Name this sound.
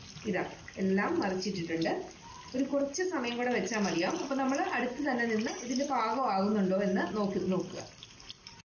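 frying oil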